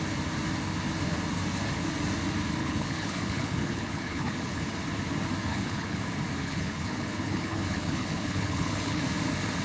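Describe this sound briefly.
Komatsu PC200 hydraulic excavator's six-cylinder diesel engine running steadily at working revs as the machine digs and swings loads of soil, with a faint high whine that rises and falls.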